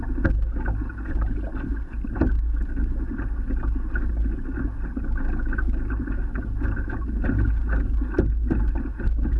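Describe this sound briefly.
Water rushing and splashing along the hull of a moving sit-on-top kayak, over a steady low rumble of wind on the microphone, with a few short knocks.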